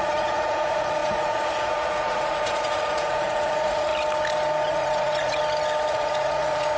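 Steady mechanical hum holding two constant tones over a noisy hiss, unchanging throughout.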